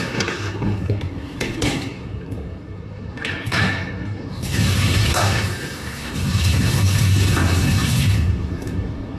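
A few light clinks and knocks of kitchen utensils, then water running from a tap in a steady stream for about four seconds.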